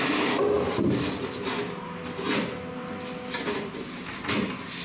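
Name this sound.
laminate planks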